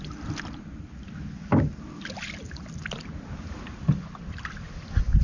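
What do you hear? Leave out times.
Aluminum canoe being paddled on calm water: paddle strokes and water swishing along the hull, with several sharp knocks as the paddle or gear strikes the metal hull.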